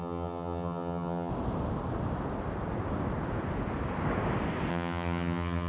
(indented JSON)
{
  "title": "泰和海岸, 太麻里鄉台東縣 - sound of the waves",
  "date": "2018-04-05 15:49:00",
  "description": "At the beach, Low tide low sea level\nZoom H2n MS+XY",
  "latitude": "22.60",
  "longitude": "121.01",
  "timezone": "Asia/Taipei"
}